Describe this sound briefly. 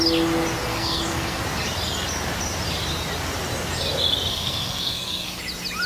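Birds chirping and twittering over a faint outdoor hiss, in the countryside ambience of a children's show.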